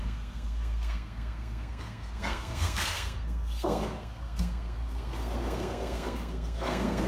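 Hand glue spreader scraping latex floor adhesive across a cement floor in several short strokes, the clearest about three and four seconds in and again near the end, over a steady low hum.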